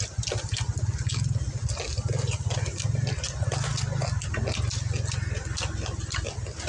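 Close-up eating sounds: irregular wet clicks, smacks and crunches of people chewing spicy papaya salad and raw leafy greens, over a low steady hum.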